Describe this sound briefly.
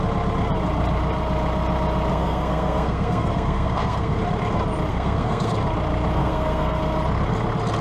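Compact tractor engine running steadily under a constant whine, while the front loader works the hay grapple.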